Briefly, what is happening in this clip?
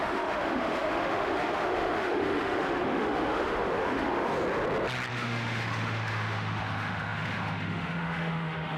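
Avro Vulcan bomber's four Olympus jet engines making a loud, steady rush of jet noise as it passes overhead.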